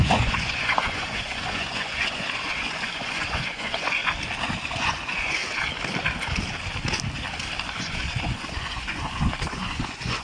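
Hooves of a draft mare clopping on a gravel and mud road as she pulls two loaded wooden farm wagons, with the wagons rattling and their wheels crunching on the stones. A brief low rumble comes right at the start.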